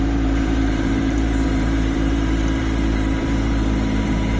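Kubota LX2610 compact tractor's three-cylinder diesel engine running steadily at idle.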